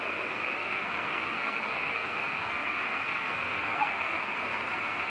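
Steady rush of Looking Glass Creek pouring down Sliding Rock Falls, a natural rock water slide, with a brief rising chirp about three and a half seconds in.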